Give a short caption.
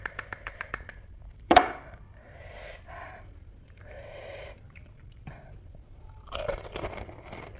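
Close-up eating of pani puri: crisp puri shells cracking and being bitten, with crunching and wet chewing in many short crackles.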